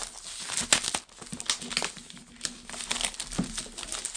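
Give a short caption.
Clear plastic wrap crinkling and crackling as it is torn and pulled off a laptop box, with short gaps between pulls.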